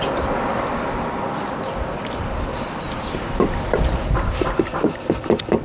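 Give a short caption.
Flour being poured from a cup into a metal sieve with a soft steady hiss.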